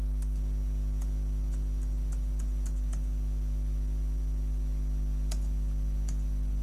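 Computer keyboard keys clicked one at a time, a dozen or so scattered taps, over a steady low electrical mains hum.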